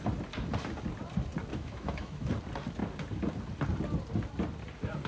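Large hailstones, some the size of tennis balls, pelting down in a thunderstorm: a steady hiss of falling hail broken by many sharp, irregular knocks as stones strike nearby surfaces.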